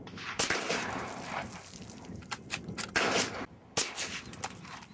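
.22 Long Rifle rifle shots, CCI Stinger rounds from a Ruger American: three sharp cracks, the first about half a second in and the last two less than a second apart near the three-second mark, with fainter clicks between them.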